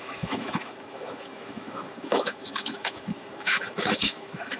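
Hands handling and tipping a cardboard collectibles box: soft scrapes and rustling, with a few sharp taps, one about two seconds in and a couple near the end.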